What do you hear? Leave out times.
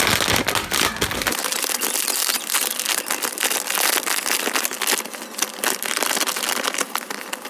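Clear plastic bag crinkling and crackling as hands handle it, reaching inside and smoothing it flat.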